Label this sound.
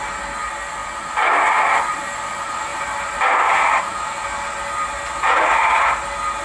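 model train sound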